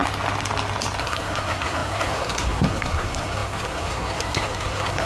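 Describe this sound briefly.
A pot of rice cooked with onion and oil crackling and sizzling as the last of its water cooks off, the sign that it is done. A few sharper clicks come from the serving spoon as the rice is scooped out.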